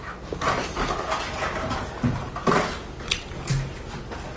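A person chewing a burrito up close: scattered wet mouth clicks and smacks, with a couple of short low hums from the throat.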